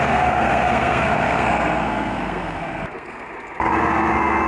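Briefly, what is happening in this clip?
Two tractor diesel engines, an Al-Ghazi and a Massey Ferguson 385, working hard under heavy load while hauling a heavily loaded sugarcane trailer.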